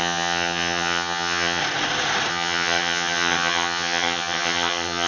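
Motor-driven grain mill grinding rye into flour, a steady, even grinding noise.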